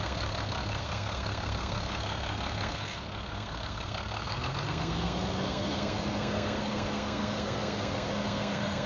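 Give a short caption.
2013 International DT466 (MaxxForce DT 7.6 L) turbo-diesel engine idling steadily.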